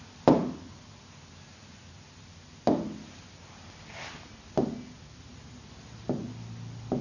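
Stylus tapping and knocking on an interactive whiteboard screen while writing and pressing toolbar buttons: about five sharp taps, one to two seconds apart, the loudest about half a second in.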